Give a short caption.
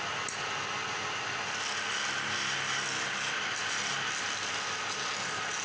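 Steady scraping hiss of a hand-held chisel cutting a wooden blank spinning on a belt-driven wood lathe, peeling off a stream of shavings.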